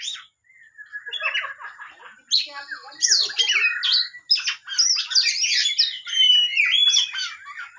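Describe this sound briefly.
Caged oriental magpie-robin (kacer) singing.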